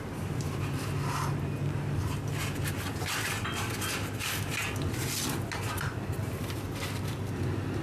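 Soft rustles and light clinks of flatbreads being lifted off a steel plate and laid onto a ceramic plate, a run of short clatters in the middle.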